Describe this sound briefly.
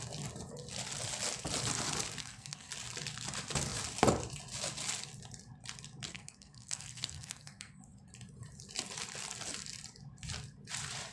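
Plastic packaging bags crinkling and rustling as they are handled and pulled out of a cardboard box.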